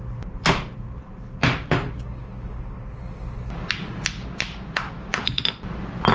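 Hand tools knocking on a small glued wooden frame to break it away from a set plaster casting: three heavier knocks, then a quick, irregular run of sharper taps.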